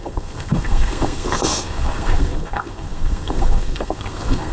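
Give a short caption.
Water slapping against the hull of a small open boat drifting at sea, with wind buffeting the microphone. Now and then there is a sharp knock against the boat.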